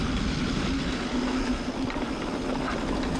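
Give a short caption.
Mountain bike riding down a dirt trail: a steady rushing of tyres and riding noise, with scattered knocks and rattles as the bike goes over rough ground.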